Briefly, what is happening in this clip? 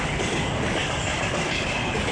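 Empty flat and timber wagons of a freight train rolling past close by. Their wheels clack over the rail joints in a loud, steady rattle.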